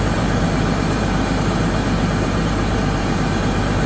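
Schramm 450WS drill rig's engine running steadily at idle, an even low drone that does not change.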